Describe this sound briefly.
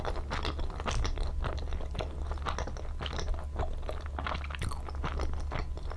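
Close-miked chewing of chewy mitarashi dango, glutinous rice-flour dumplings in a sticky soy glaze: a dense, irregular run of wet mouth clicks and smacks, with a low steady hum underneath.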